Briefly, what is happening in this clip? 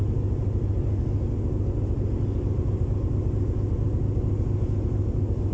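Ship's engine running with a steady, low droning hum.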